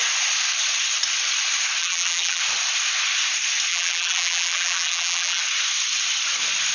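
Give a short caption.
Cauliflower and potato sizzling as they fry in oil in an aluminium kadai while being stirred.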